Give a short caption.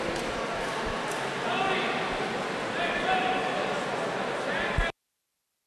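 Steady murmur of many spectators talking indistinctly around an indoor pool, with no single voice standing out.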